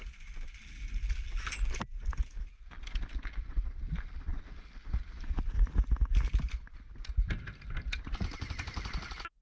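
Airsoft guns firing in scattered shots and short strings, over the rumble and knocks of the wearer's helmet camera as he moves across the gravel field. It cuts off suddenly about nine seconds in.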